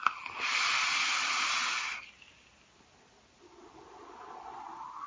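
Vaping on an e-cigarette: a couple of small clicks, then a loud airy hiss for about a second and a half as vapour is drawn through the atomizer, and near the end a softer, rising exhale that blows out a thick cloud of vapour.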